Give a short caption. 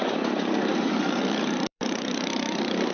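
Motorcycle engines running steadily at idle with small swells of revving.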